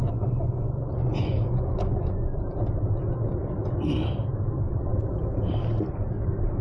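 Steady low rumble of the boat's Mercury outboard engines running. Over it come short rustles of a plastic sheet as a small tuna is handled in the iced fish box, three times, the loudest about four seconds in.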